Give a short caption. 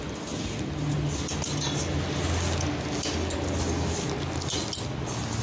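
A hand mixing and squeezing ragi flour dough in a metal bowl, with scattered small clinks and taps against the bowl.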